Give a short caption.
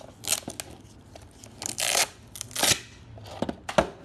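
Clear plastic protective film being peeled and pulled off a hard plastic toy bathtub, with crinkling, tearing streaks and sharp clicks and knocks as the tub is handled and tipped.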